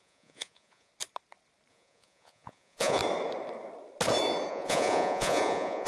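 Glock 26 9 mm subcompact pistol fired five times in an uneven string, starting about two and a half seconds in, each shot trailing off in a long ringing decay. A few faint clicks come before the first shot.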